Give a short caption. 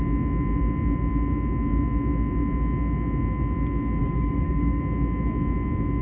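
Cabin noise of an Airbus A321neo in the climb, its CFM LEAP-1A turbofans running at climb thrust: a steady rumble and rush of air with a thin, steady whine on top, unchanging throughout.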